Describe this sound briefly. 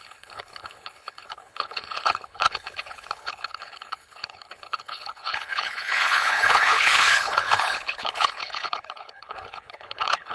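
Skis scraping and chattering over snow, with many clicks and rattles.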